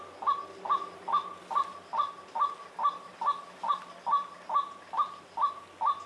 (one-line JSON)
{"title": "Iriomote Jima - Iriomote Jima (daytime and night-time recordings)", "date": "2007-05-05 22:00:00", "description": "Bird and amphibian life on Iriomote\nrecorded onto a Sony Minidisc recorder", "latitude": "24.27", "longitude": "123.85", "altitude": "101", "timezone": "Asia/Tokyo"}